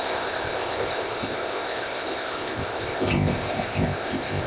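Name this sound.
washing machine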